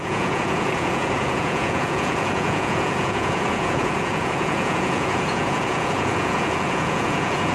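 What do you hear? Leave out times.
Steady engine and road noise of a bus, heard from inside the cabin at the front while it drives.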